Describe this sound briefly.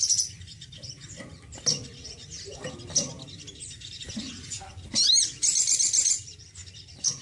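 Male olive-backed sunbird (sogon) singing.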